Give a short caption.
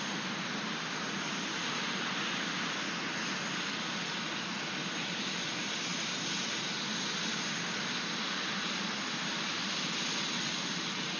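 Airbus Helicopters H145 D3's twin Safran Arriel 2E turboshaft engines running during startup, a steady turbine whine and rush.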